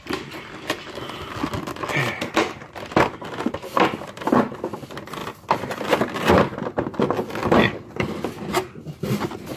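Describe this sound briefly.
Thin clear plastic blister tray from a trading-card collection box being handled and worked loose, crinkling and crackling with many irregular sharp clicks.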